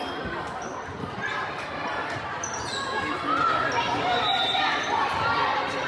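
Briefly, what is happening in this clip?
Gym crowd talking and shouting during a volleyball rally, with the thuds of the ball being hit.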